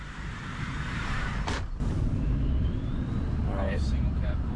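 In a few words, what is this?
diesel truck engine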